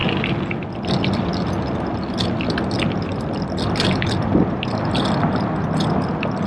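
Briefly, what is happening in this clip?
Bicycle ride noise.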